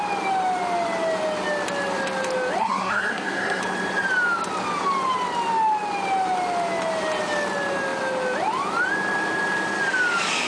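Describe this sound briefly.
Emergency vehicle siren on a slow wail, heard from inside the responding vehicle's cab. Each cycle rises quickly, holds briefly at the top.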